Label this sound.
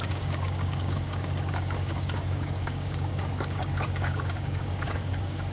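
motor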